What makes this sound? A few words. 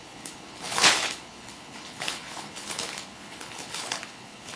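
wrapping paper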